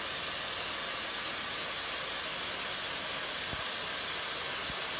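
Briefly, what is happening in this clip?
Wet abrasive blasting nozzle spraying a water and fine recycled-glass mix at low pressure (about 20 psi) onto brickwork, a steady loud hiss as it strips the paint.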